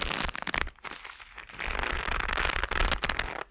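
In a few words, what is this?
leather gloves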